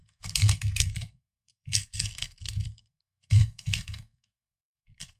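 Computer keyboard typing in short bursts of keystrokes, about six quick runs of clicks separated by brief pauses.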